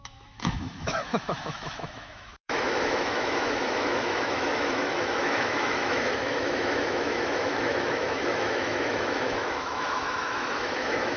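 Hair dryer blowing steadily, switching in abruptly about two and a half seconds in and running on without a break. Before it come a couple of seconds of short, mixed sounds.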